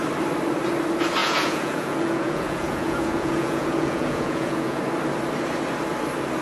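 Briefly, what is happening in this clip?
Boeing 777 twin-engine jet airliner climbing out after takeoff: a continuous jet roar with a steady droning note, slowly fading as it flies away.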